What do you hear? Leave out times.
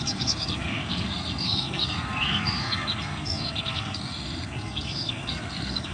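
Large electric ducted-fan RC jet, a 100 mm WeMoTec Midi Evo fan, flying past.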